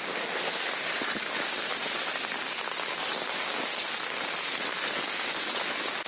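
Crinkling and rustling of a thin nylon dog raincoat being handled and pulled onto a small dog, with rain pattering on the tent fabric; a dense, steady crackle of tiny clicks.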